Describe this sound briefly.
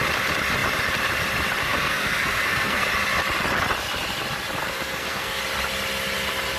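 Mercury 55 outboard motor running a boat under way, with the rush of water along the hull.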